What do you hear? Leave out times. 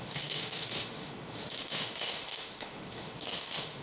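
Black duct tape being peeled off a PVC pipe coupler, in a series of short rips with pauses between.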